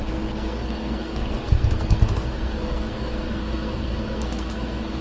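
Typing on a computer keyboard: a few scattered keystrokes and clicks, with a couple of low thumps about two seconds in, over a steady low electrical hum.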